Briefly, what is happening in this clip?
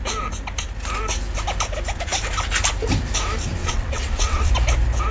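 Sandpaper scratching against a small plastic lure body carved from a toothbrush handle, in short dry strokes.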